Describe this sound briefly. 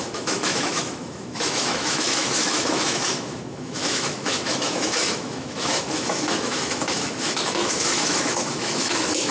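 Paper lamp pieces rustling and crinkling as hands bend and slot interlocking paper pieces together, with frequent irregular crackles and taps.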